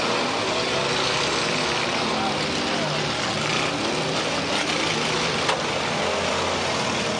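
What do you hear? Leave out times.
Several demolition-derby cars' engines revving at once, rising and falling over one another.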